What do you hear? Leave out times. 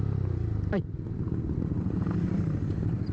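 A Yamaha R15's single-cylinder engine heard from the rider's seat with wind noise, its pitch falling steadily as the motorcycle slows.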